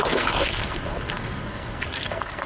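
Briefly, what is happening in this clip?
Canoe paddle strokes splashing and dripping in choppy lake water.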